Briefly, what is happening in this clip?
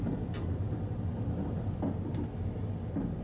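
Passenger train running noise heard from inside the car: a steady low rumble with frequent irregular clicks and knocks from the wheels on the rails.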